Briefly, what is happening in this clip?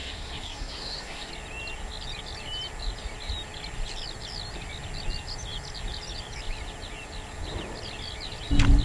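A continuous stream of small birds chirping and singing in open meadow.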